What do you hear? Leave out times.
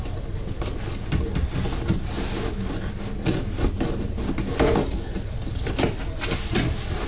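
Long cardboard tripod box being handled.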